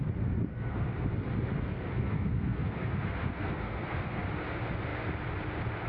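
Steady, loud rumbling noise with wind buffeting the microphone.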